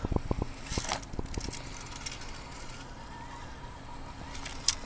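SCX24 micro RC crawler with a prototype LGRP brushless motor creeping over rocks: a quick run of ticks that slows and stops within the first couple of seconds, then a faint steady motor whine. A sharp click comes about a second in and another near the end.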